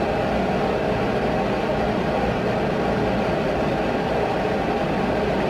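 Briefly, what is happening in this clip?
A kitchen fan running with a steady, even whir.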